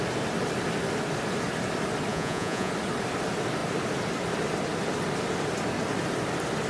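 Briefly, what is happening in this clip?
Steady rain falling, an even hiss.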